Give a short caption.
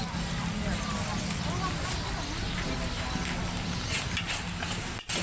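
Two metal spatulas scraping and clanking against a steel wok as noodles are stir-fried and sizzle, over a steady low rumble.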